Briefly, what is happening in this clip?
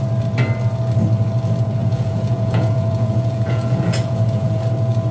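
Electric dough mixer running steadily with its dough hook in a stainless steel bowl: a low motor hum with a steady whine over it and a few light knocks. It is churning dry flour, margarine, eggs and milk that have not yet come together into dough.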